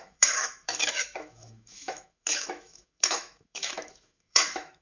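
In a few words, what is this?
spoon in wok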